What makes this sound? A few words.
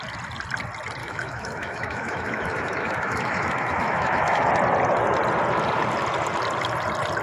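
trickling water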